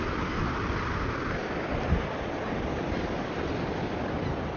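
Steady wash of small surf breaking and running up a sandy beach, mixed with wind on the microphone. A brief soft knock about one and a half seconds in.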